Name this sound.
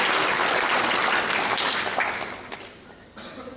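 applause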